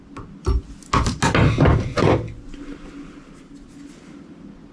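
A few light clicks, then a short run of knocks and rustles about a second or two in, as hands work and set down fly-tying tools at the vise.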